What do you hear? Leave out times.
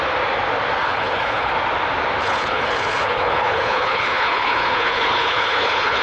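Eurofighter Typhoon fighter jets' twin EJ200 turbofan engines running as the jets taxi, a steady rushing jet noise with a whining tone.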